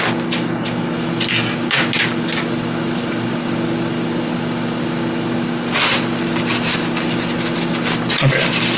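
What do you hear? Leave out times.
Paper towel rubbing and crinkling against a small ESC circuit board as it is scrubbed clean, in uneven spells with a few sharp clicks, over a steady low hum.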